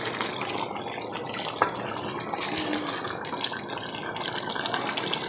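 Chicken, potatoes and masala sizzling and bubbling in a metal pot while being stirred with a spoon, with scattered light clicks over a steady frying hiss.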